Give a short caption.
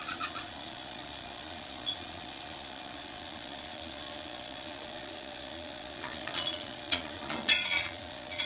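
Baby goat bleating repeatedly in short, quavering calls, with a steady hum underneath.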